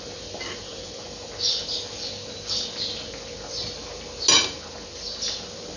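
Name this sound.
tongs on wok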